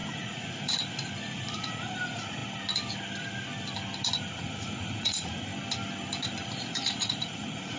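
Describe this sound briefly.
Kitchen cooking clatter.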